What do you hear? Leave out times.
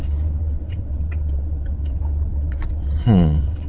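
A man chewing a cookie, with soft faint mouth clicks over a steady low rumble inside a car.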